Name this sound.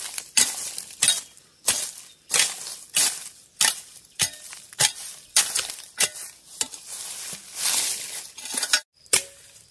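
chopping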